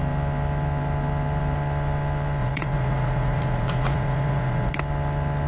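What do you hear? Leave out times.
Computer keyboard typing over a steady electrical hum: five loud single clicks, two of them close together.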